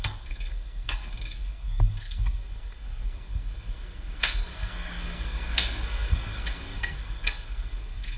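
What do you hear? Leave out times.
Scattered metallic clicks and clinks of a hand wrench working at the front brake caliper and wheel hub, with a few sharper knocks, over a steady low hum.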